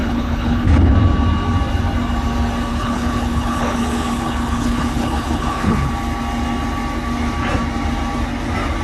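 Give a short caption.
Knuckle-boom grapple truck working: its diesel engine runs steadily with a constant hum and whine from the hydraulics.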